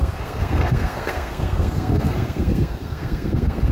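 Gusty wind buffeting the microphone in uneven low rumbles, over the faint hum of a LiftMaster LA500 swing-gate actuator driving the gate leaves open.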